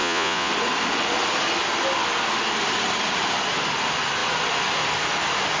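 Roomba robot vacuum running on a hardwood floor: a steady whir of its vacuum motor and brushes.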